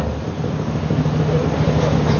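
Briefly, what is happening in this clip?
Large drums played in a fast, low roll, opened by one sharp strike and growing steadily louder.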